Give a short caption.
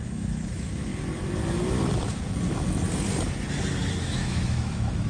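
City street traffic: cars driving past at an intersection over a steady low rumble.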